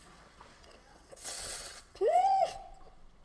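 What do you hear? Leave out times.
A person eating extra-spicy instant noodles with chopsticks, slurping noodles in a few bursts. Between the slurps come short, high-pitched vocal squeaks and whimpers, a reaction to the burning heat. Otherwise it is quiet, with light mouth and chopstick noises.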